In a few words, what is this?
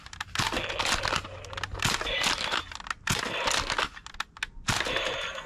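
toy blaster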